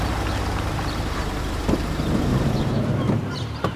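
Mercedes-Benz Vito van and the cars behind it rolling up slowly on a paved driveway: a steady low engine rumble with tyre noise on the paving stones. A sharp click near the end as the sound drops away.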